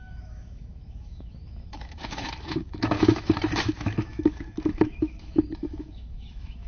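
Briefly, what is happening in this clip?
Domestic fowl calling.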